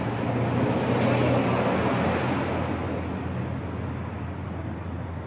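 A road vehicle passing by: its noise swells to a peak about one and a half seconds in, then slowly fades, over a steady low hum.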